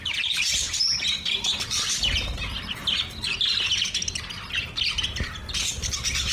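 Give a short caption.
A flock of budgerigars chattering and squawking, a dense stream of quick calls with no pause. A few low thumps come through now and then.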